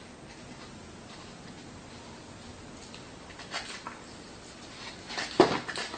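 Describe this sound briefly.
Close-miked eating of a burrito.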